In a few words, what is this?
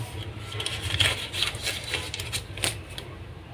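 paper rustling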